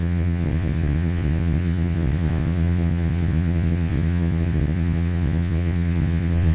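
Steady low background hum with a faint hiss, swelling slightly in the deepest register near the end.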